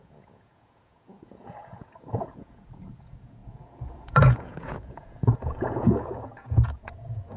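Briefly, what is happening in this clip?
Underwater handling noise from a spearfishing speargun and its mounted camera: scattered clicks and knocks with a faint water background.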